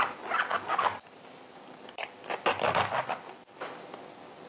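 Chef's knife cutting down into the top of a raw head of green cabbage with repeated short strokes, scoring a square around the core. The strokes come in two runs of about a second each, one at the start and one about two seconds in.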